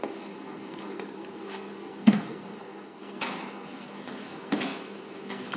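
Several knocks and clatters of a plastic water bottle being handled against a drinking-fountain bottle-filling station, the loudest about two and a half seconds in, over a steady low hum.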